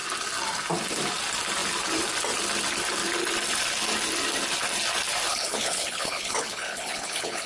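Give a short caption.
Marinated fish pieces deep-frying in hot oil, a steady sizzling hiss with scattered pops.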